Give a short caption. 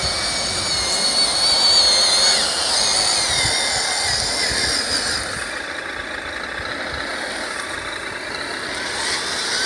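Electric motor and full-metal geared transmission of an HG P802 scale RC truck whining under heavy load as it crawls up a steep grass bank, the high whine wavering in pitch as the load changes. Wind rumbles on the microphone underneath.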